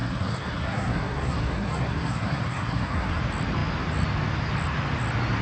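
Steady outdoor background rumble with faint, short high-pitched chirps repeating about twice a second.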